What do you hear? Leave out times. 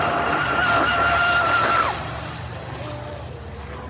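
Electric motor of an 8S RC catamaran whining at speed as the boat runs across the water.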